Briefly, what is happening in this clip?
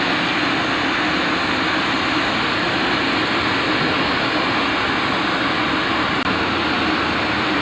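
Steady jet noise from a Boeing 747-230B freighter on the airport ramp: an even rushing hiss over a low steady hum.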